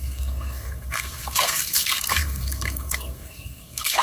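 Shallow muddy water sloshing and dripping as a freshwater mussel is swished and rinsed in it by hand, with a few short splashes about a second in and again near the end.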